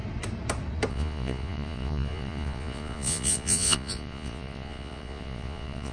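Metal clicks and clinks of a 17 mm socket and extension being fitted onto a scooter engine's oil drain plug and turned by hand, a few single clicks near the start and a quick cluster of sharper clinks about three seconds in. A steady low rumble sits underneath.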